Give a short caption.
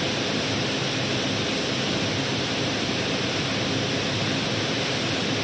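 Steady rushing rattle of river gravel pouring from a barge's hold down a chute during unloading, with a faint steady hum underneath.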